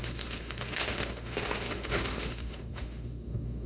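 Thin clear plastic packaging bag crinkling and rustling as hands open it and pull a drawstring pouch out, in irregular crackles that are busiest in the first couple of seconds and die down near the end.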